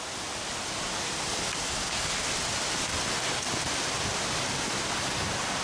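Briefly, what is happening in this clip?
Tropical-storm rain and wind, a steady rushing hiss that grows slowly louder.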